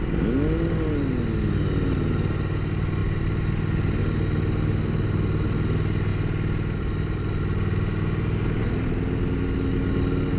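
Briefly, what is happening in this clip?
Motorcycle engine running under way with a steady low drone.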